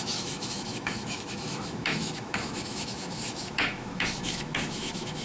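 Chalk writing on a chalkboard: several sharp taps of the chalk against the board over a faint scratching as the letters are drawn.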